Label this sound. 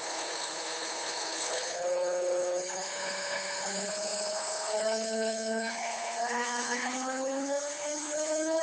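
router spindle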